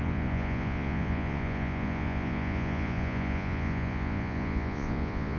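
Niagara Falls: the steady, even rush of a large waterfall's falling water, without a break.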